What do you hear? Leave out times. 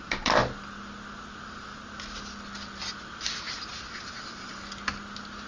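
Plastic model-kit hull parts being handled on a workbench: a few light clicks and taps.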